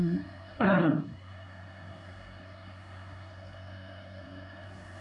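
A man's voice gives a short low hum, then clears his throat once about a second in. After that only a steady low electrical hum and faint hiss of the recording remain.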